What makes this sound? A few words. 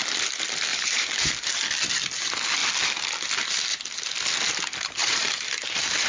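paper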